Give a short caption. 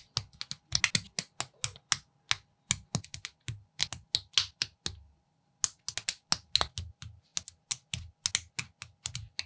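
Plastic Technic-style building pieces clicking and snapping as pins and beams are pressed together by hand, in quick irregular runs of clicks with soft knocks of handling.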